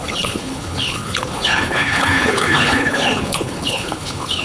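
A rooster crowing once in the background, a held call starting about one and a half seconds in and lasting over a second. Repeated short high chirps falling in pitch run throughout, with a few sharp clicks.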